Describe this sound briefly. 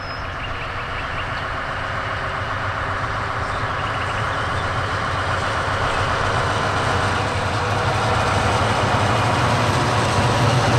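A train passing on the track.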